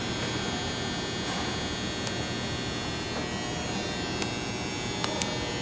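Steady hum and buzz with a few faint ticks, no activity on the locomotive itself.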